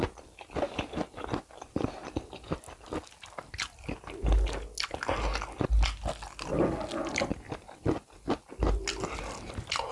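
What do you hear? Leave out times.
Close-miked chewing and wet mouth sounds of beef curry and rice eaten by hand: an irregular run of smacks and clicks.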